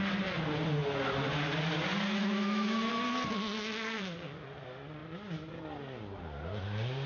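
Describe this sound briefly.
Rally cars driven hard past the microphone, one after another: engines revving up and down through gear changes and lifts, with the engine note sometimes held steady at high revs.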